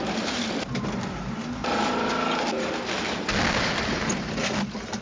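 Tracked armoured vehicle's engine running hard as it drives into a house, with repeated knocks and crashes of breaking walls and falling debris. The loudest crashing comes from about three and a half seconds in.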